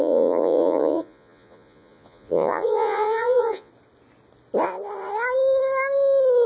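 A cat yowling: three long, drawn-out wails with short pauses between them. The third wail is the longest and is still going at the end.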